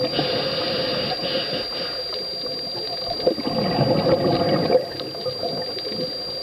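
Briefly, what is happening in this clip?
A scuba diver breathing through a regulator underwater: a hiss on each inhale.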